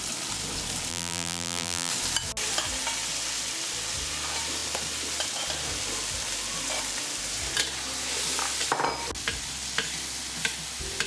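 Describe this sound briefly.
Chicken pieces sizzling as they are stir-fried in a hot wok with chilies and ginger: a steady hiss of frying, with a metal spatula scraping and clicking against the wok again and again.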